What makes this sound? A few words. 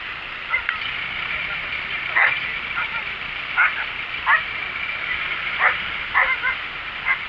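animal calls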